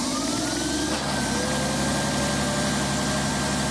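John Deere 6.8-litre PowerTech inline-six diesel just after starting. Its pitch rises over about the first second as it picks up speed, then it settles into a steady idle, warming up.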